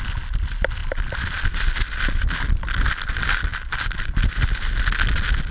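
Strong wind buffeting the microphone with a steady hiss of wind-driven snow: the powder cloud of an avalanche blasting over.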